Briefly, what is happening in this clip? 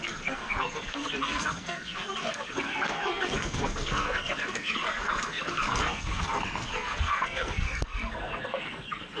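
A large flock of hens clucking together, many overlapping calls at once, as they crowd in to be fed.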